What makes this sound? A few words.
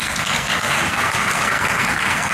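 applause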